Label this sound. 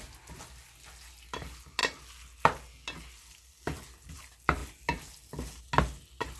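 spatula stirring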